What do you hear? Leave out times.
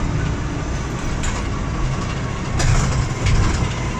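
Irisbus Cristalis ETB 18 trolleybus heard from inside.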